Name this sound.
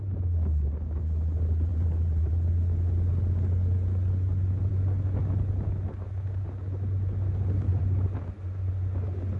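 truck engine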